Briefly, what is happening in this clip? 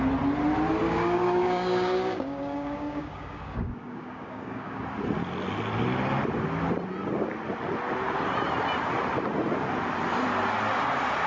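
Supercars accelerating hard away one after another, each engine's pitch rising through the revs and dropping back at the upshifts, over and over.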